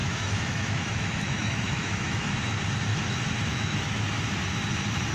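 Steady rushing hum of a powered-up Airbus A320 cockpit's ventilation and equipment-cooling fans, with a thin high whine running through it.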